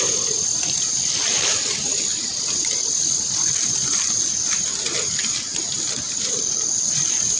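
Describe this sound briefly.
Insects chirring in one steady, high-pitched drone, with scattered rustles and light snaps of dry grass and stems as hands work close to the microphone setting a trap.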